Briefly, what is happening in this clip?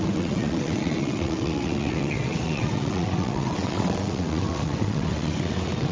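A procession of motorcycles, mostly cruisers, riding past one after another with a steady rumble of engines.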